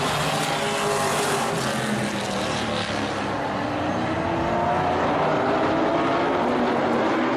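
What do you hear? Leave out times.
Several vintage modified race cars' engines at racing speed on an oval track, their pitch rising and falling as the cars accelerate and pass.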